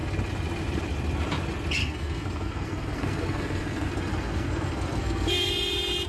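Powertrac tractor's diesel engine running at road speed, a steady low drone. A vehicle horn sounds once for just under a second near the end.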